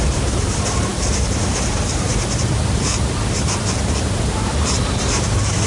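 Black calligraphy marker drawing on paper: faint, short scratching strokes of the tip, in quick runs with brief pauses between, over a faint low hum.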